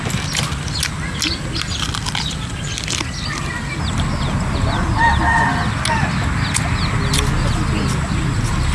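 Chickens clucking, with one pitched cackle about four and a half seconds in. Over it come sharp smacks and clicks of someone eating with her fingers and chewing, and small birds chirping.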